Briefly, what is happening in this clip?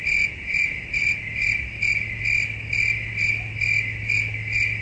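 Insect chorus.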